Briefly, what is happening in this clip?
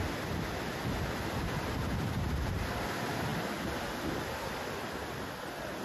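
Ocean surf washing in and out around the pier pilings, a steady rushing hiss with a few heavier surges. Wind gusts buffet the microphone now and then.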